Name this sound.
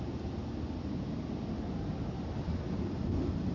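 wind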